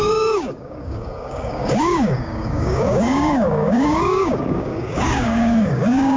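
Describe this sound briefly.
Supafly Flipmode FPV quadcopter's brushless motors and propellers whining.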